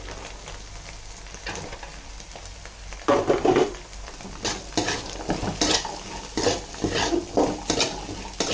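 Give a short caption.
A steel spatula scraping and knocking against a hammered aluminium kadai as chopped carrots and green beans are stir-fried, over a low sizzle.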